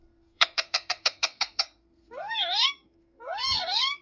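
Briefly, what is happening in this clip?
Indian ringneck parakeet chattering: a string of chirps and short whistles, with several quick runs of rapid repeated notes.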